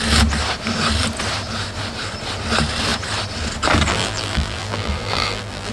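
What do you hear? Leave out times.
Knife blade shaving thin curls down a branch to make feather sticks.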